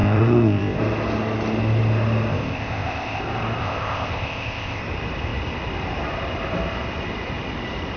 桃米里水上巷3-3號, 埔里鎮 - Thunder sound
Thunder and rain, Play majiang, Sound of insects, Dogs barking
Zoom H2n MS+XY